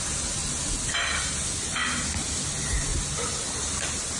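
A few short rustles and two small clicks as a cloth bib is pulled off a baby, over a steady faint hiss.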